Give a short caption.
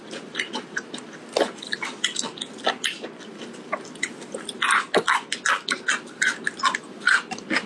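A person chewing and biting food close to the microphone: irregular wet smacks and clicks of the mouth, with a few crunchier bites.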